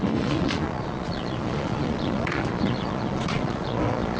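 A few sharp wooden clicks and knocks as a wooden cabinet's door is handled, opened and shut, the loudest about two and a half seconds in, over a steady background hiss.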